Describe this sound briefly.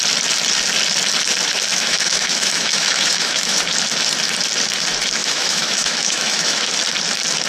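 Pork sizzling in a frying pan on a small camping gas stove.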